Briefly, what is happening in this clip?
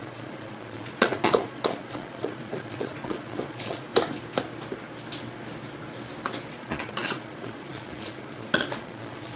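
Cornbread batter being stirred by hand in a mixing bowl: a utensil clinking and scraping against the bowl at irregular intervals.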